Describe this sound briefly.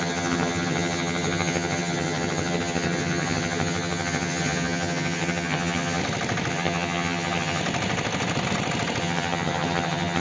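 Two open, deck-mounted engines of a jukung outrigger fishing boat running steadily under way, a fast, even knocking that keeps one speed.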